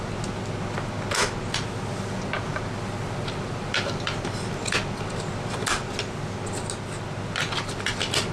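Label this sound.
spray can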